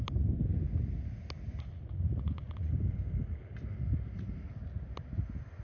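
Wind buffeting the microphone outdoors, an uneven low rumble that swells and eases, with a scatter of short, sharp clicks at irregular moments.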